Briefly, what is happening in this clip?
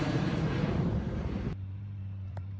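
Twin-engine jet airliner climbing out after takeoff.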